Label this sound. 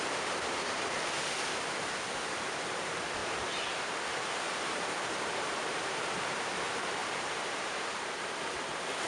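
ocean waves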